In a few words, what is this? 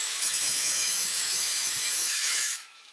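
power tool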